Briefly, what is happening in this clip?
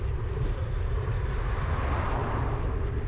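Steady wind rumble on the microphone of a bike-mounted camera, with tyre noise from a bicycle rolling on tarmac.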